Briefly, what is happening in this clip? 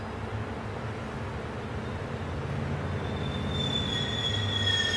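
SEPTA Silverliner IV electric commuter train rolling in and slowing to a stop, its low rumble growing louder.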